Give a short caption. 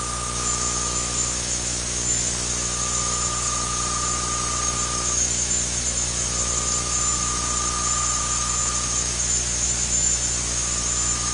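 Steady electrical hum and hiss of an old camcorder videotape recording.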